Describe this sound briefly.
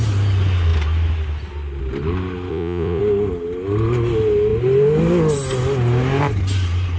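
Side-by-side UTV engine revving hard as it is driven on a dirt track.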